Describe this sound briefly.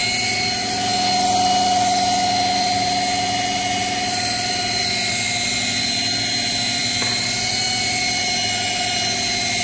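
Flex rotary polisher running at a constant speed with a black foam pad on a painted panel, giving a steady motor whine.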